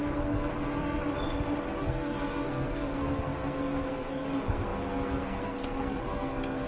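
Wind rushing and buffeting on the microphone of a bicycle-mounted camera while riding, a steady low rumble with gusts. Underneath run steady humming tones that change pitch a few times.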